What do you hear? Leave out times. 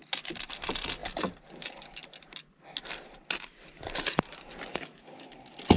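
Fishing pliers, lure hooks and metal hardware clicking and rattling as a lure is worked free and handled.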